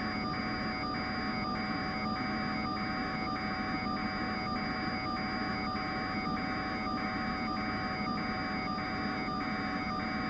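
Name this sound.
noise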